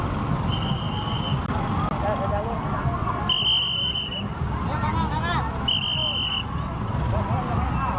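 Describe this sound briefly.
Motorcycle engine running at low speed in slow, dense traffic.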